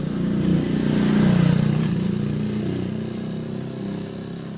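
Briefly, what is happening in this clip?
A motor vehicle's engine passing by.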